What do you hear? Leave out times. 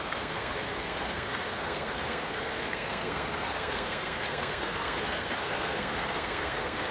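Steady rushing of water pouring from a mill's wooden chute onto rocks and into the stream below.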